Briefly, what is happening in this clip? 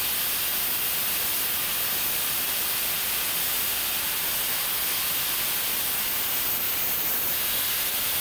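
Steam locomotive, a Terrier 0-6-0 tank engine, blowing off steam at its safety valves while standing: a loud, steady hiss.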